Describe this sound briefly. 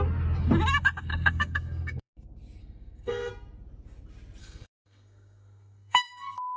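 Horn blasts in a run of short prank clips.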